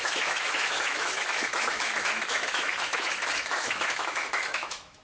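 Audience applauding: dense clapping that begins at once, fades out about five seconds in, and leaves a couple of last claps.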